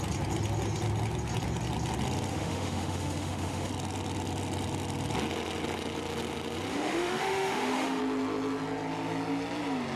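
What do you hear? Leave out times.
Drag race cars' engines running at the strip.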